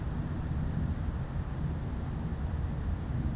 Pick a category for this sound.
Soundscapes > Nature